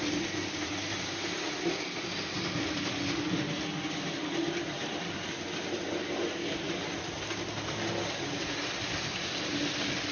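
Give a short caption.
Märklin model trains running on the layout's metal track: a steady electric whir with a constant low hum.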